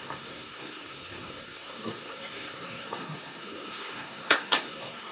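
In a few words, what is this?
drinking glass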